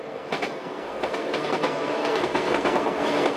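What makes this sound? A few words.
train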